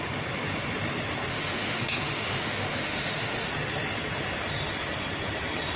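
A single sharp snip of scissors cutting through an okra stem about one and a half seconds in, over a steady hiss.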